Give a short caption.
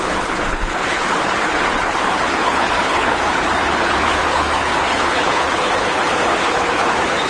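Dense motorway traffic with cars and lorries passing continuously, their engine tones slowly rising and falling. A couple of brief knocks stand out.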